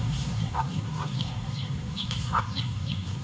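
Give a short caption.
Chickens calling while feeding, with many short high chick peeps throughout.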